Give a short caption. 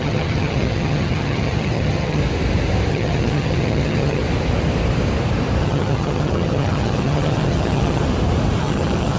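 Steady rushing roar of the Paterson Great Falls, the 77-foot waterfall on the Passaic River, heard close by.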